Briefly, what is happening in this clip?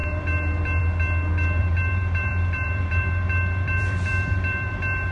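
Grade-crossing bell ringing steadily in a fast, even rhythm, over the low rumble of the train that has just passed.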